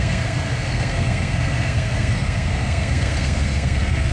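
Steady low rumble of fire apparatus engines running at a fire scene, with no pops or bangs.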